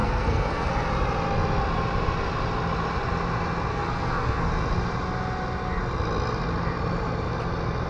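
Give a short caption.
Kubota MU5501 4WD tractor's diesel engine running steadily as the tractor works a rotavator through flooded paddy mud.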